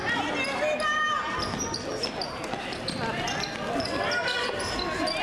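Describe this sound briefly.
A basketball being dribbled and bouncing on a gym's hardwood floor, amid voices of players and spectators calling out during play.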